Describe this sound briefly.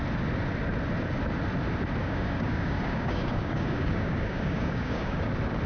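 Subaru BRZ cruising on an expressway: a steady rumble of road and engine noise.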